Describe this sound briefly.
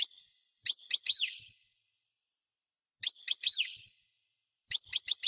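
European goldfinch singing in short, rapid twittering phrases, about eight of them, separated by brief pauses; the last two phrases end in falling whistled notes.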